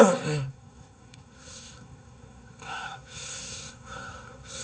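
A man coughing and clearing his throat after choking on spicy noodles, the fit tailing off about half a second in, followed by several short, noisy breaths.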